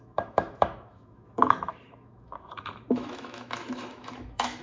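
Semi-sweet chocolate chips poured from a measuring cup into a glass mixing bowl of dry ingredients: a string of sharp clicks and rattles as they land, with a louder cluster about one and a half seconds in.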